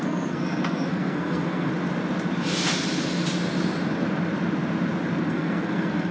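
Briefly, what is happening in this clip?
Running sound heard inside a city bus: a steady engine and road drone, with scattered rattles and clicks.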